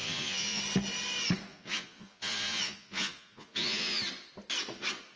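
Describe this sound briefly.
Cordless drill running in several bursts as it works into a thin wooden sheet laid over floorboards, its motor whine rising and falling with the trigger.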